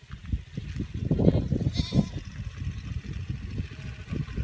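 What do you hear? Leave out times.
Cashmere goats and sheep bleating in a large grazing herd, several separate calls over a continuous low rumble.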